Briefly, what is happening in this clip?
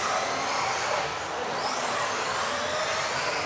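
Several RC off-road race buggies with electric motors driving laps together, their motors whining in overlapping pitches that rise and fall as they accelerate and brake.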